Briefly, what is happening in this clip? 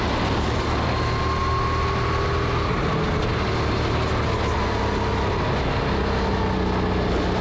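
Single-cylinder Honda GX270 four-stroke engine of a SODI RT10 kart running at racing speed.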